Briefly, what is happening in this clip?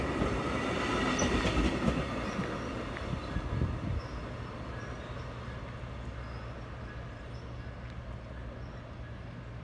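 VIA Rail Siemens Venture passenger train rolling past at close range as it departs, its wheels running on the rails with a few knocks.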